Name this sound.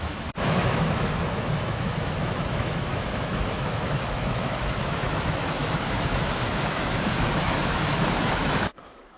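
stream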